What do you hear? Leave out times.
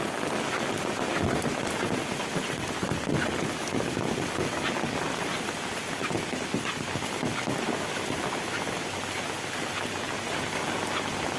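Heavy rain falling steadily on a wet paved road and leafy vegetation, an even hiss of drops.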